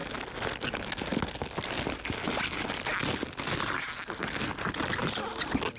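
Plastic packaging crinkling and rustling in quick irregular crackles as an accessory bag is handled and opened.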